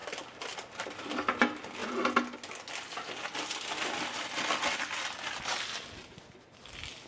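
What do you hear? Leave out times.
A paper sheet crinkling and rustling as shredded cheddar is tipped and shaken off it into a saucepan of milk.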